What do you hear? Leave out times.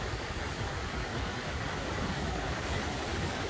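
Steady wash of Lake Michigan waves breaking on the beach, mixed with wind rumbling on the microphone.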